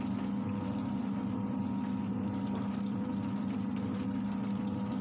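Drum-type chicken plucker running, its motor giving a steady low hum as the spinning bottom plate tumbles chickens against the rubber plucking fingers to strip their feathers.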